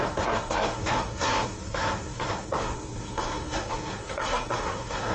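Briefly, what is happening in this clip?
Kitten digging in a litter box.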